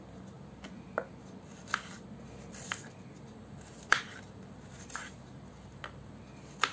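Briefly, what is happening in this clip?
Kitchen knife chopping a red onion on a plastic cutting board.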